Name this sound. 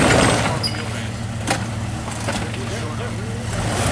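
jeep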